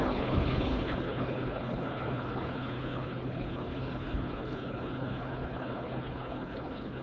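Diesel locomotive hauling a train away, its engine holding a steady low drone over the rumble of wheels on rails, the whole sound fading steadily as it recedes.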